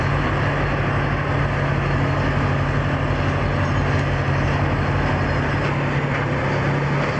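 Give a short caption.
Steady low diesel engine drone from a track renewal machine working, over a wide hissing noise.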